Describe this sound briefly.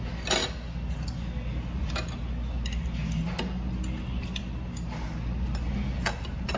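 Metal chopsticks and dishes clicking and clinking now and then.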